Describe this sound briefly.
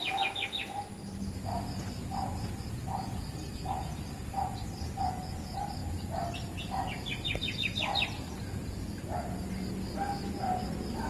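Birds calling.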